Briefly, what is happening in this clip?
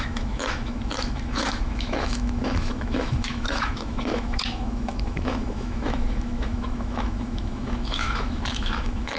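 Close crunching and chewing of raw long green beans and other fresh vegetables, many irregular crisp bites and snaps.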